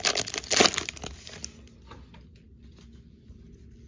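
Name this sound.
card pack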